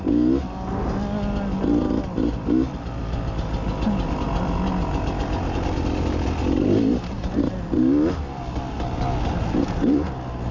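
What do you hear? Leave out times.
Beta 300 RR two-stroke single-cylinder dirt bike engine under way, its pitch rising and falling again and again as the throttle is opened and rolled off.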